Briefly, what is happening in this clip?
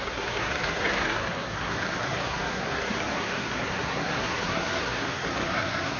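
Tractor engines running as tractors pull away one after another.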